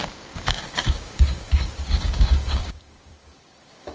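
Pestle crushing garlic and red chili in a wooden mortar (ulekan): irregular scraping and knocking for about three seconds, then it stops suddenly.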